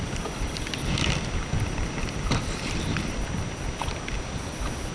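Small waves lapping and splashing irregularly against the hull of an inflatable boat, with a low rumble of wind on the microphone. The strongest splash comes about a second in.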